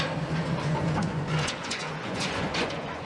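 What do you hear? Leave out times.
Excavator engine running with a steady low hum.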